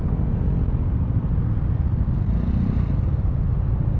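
Motor scooter engines idling while stopped, a steady low rumble.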